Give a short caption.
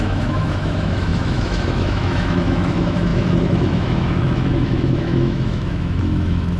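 A motor vehicle's engine running with a steady low hum.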